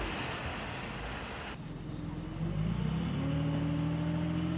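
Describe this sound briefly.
Heavy diesel engine of earthmoving machinery running.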